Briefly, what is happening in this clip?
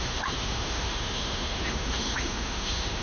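Rain dripping: scattered single drops tick into standing water and off the roof edge over a faint, steady high-pitched chirring of insects.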